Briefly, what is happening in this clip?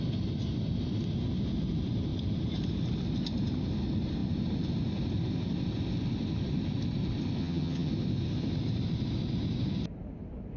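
Steady noise of a jet airliner's engines and rushing air heard inside the passenger cabin.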